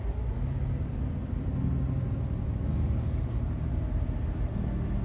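Car driving past in traffic: a steady low rumble of engine and road noise.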